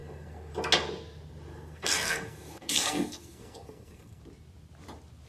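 Hand ratchet turning a hex-head bolt into a steel lift plate, with a few short ratcheting strokes about a second apart that die away near the middle.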